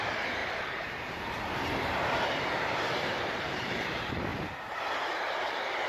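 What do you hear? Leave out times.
Container freight train hauled by a Class 193 electric locomotive passing close by on the track.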